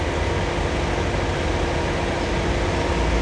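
A car engine idling: a steady low rumble with a faint even hum that does not change.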